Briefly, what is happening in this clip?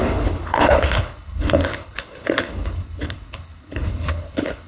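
A person biting into and chewing a piece of black shale stone, giving sharp, brittle crunches.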